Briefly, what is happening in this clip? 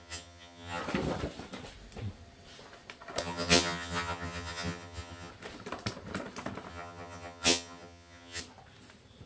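A soft hiss of liquid with scattered clicks.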